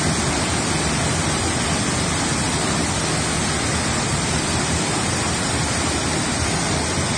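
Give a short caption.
Waterfall pouring down a rock face and crashing onto rocks below: a loud, steady rush of water.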